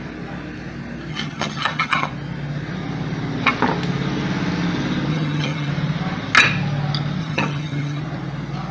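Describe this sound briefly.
Broken plastic housing pieces of a steam ironing station clicking and knocking as they are handled and fitted together.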